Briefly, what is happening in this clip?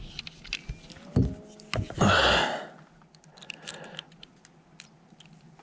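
Close handling noises of a plastic fish lip-gripper holding a bass.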